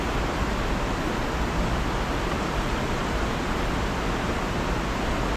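Mountain river rapids rushing steadily over boulders. The sound breaks off for an instant near the end.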